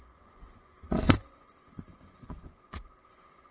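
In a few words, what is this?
camera handling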